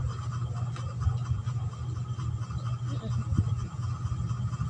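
A person chewing food, with soft, scattered mouth noises over a steady low hum.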